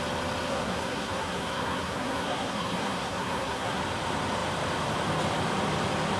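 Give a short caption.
Diesel engine of an ASV RT-120F tracked skid steer running steadily as the machine moves off the trailer deck.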